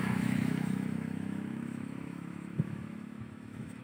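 A motor vehicle's engine passing close by with a steady hum, loudest about half a second in and then fading away. A single short knock comes nearly three seconds in.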